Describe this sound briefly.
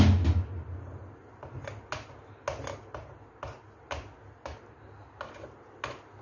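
Hand mixing and beating a thick gram-flour batter in a glass bowl.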